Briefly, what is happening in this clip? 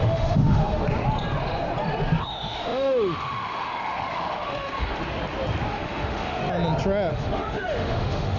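Basketball game sound in a gymnasium: a ball bouncing on the hardwood court under a steady mix of voices from players and spectators, echoing in the hall.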